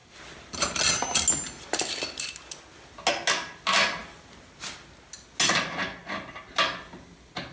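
Steel washer, lock washer and nut being fitted onto a bolt on the engine hoist's steel jack mount: scattered metallic clinks and clicks, a few ringing briefly, thinning out near the end.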